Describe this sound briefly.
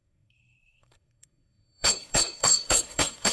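A shot timer gives a short start beep.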